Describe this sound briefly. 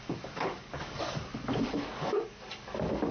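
Indistinct talking in short, scattered bursts over a faint steady hum.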